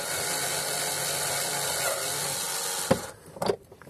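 Cordless power screwdriver running steadily as it backs out a glove-box screw. The motor stops about three seconds in, followed by a few light clicks.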